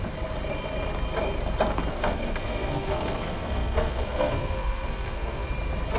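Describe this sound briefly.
A train running on rails: a steady sound with irregular clacks and a few thin, steady high tones held over it.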